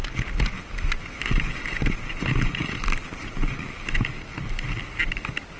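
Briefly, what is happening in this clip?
Bicycle rolling over cracked, bumpy pavement, with the bike and its mounted camera rattling and knocking irregularly over the bumps above a steady rolling hiss. It starts abruptly as the bike moves off.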